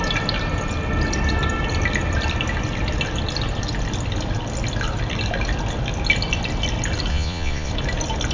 different microphone position. an emergency car appears on the scene.
(geek note: SD702 audio technica BP4025)
Berlin, Germany, 15 March 2012, ~10:00